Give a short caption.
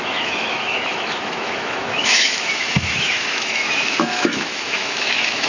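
Thick ribeye steak sizzling on the hot grate of a Weber kettle charcoal grill, a steady hiss, with several metal knocks and scrapes as the grill press is lifted off and a meat fork works the steak.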